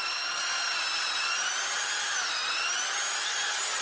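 Bosch GSB 550 corded impact drill running at full speed, boring a wood bit into a rotten log. It makes a steady, loud motor whine whose pitch dips briefly midway and begins to fall near the end as the drill eases off.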